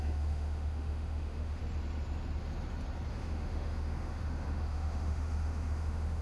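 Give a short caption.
A 2004 Blue Bird 3800 school bus's DT466E inline-six diesel running at road speed, heard from inside the cab as a steady low drone mixed with road noise.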